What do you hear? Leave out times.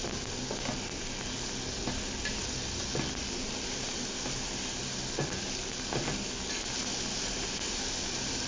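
Chopped amaranth stems frying in hot oil with onions in a pressure cooker.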